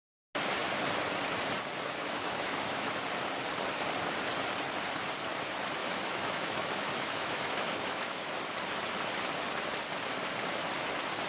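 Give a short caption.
Heavy rain pouring down in a steady, dense hiss, a hard downpour.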